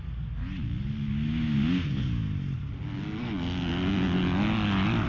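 Motocross bike engine revving up and down repeatedly as the rider works the throttle, getting louder as it approaches.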